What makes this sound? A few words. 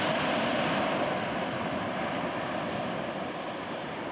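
wind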